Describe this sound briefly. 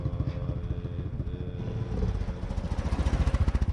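Royal Enfield single-cylinder motorcycle engine running at a steady pace with an even, rapid beat.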